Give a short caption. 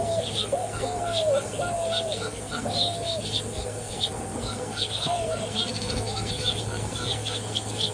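Birds calling: rapid high chipping notes throughout.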